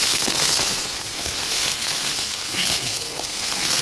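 Tall green and dry grass rustling and crackling close to the microphone as it is pushed aside, with scattered small snaps of stems.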